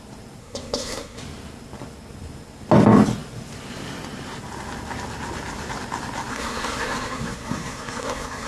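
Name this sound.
shaving brush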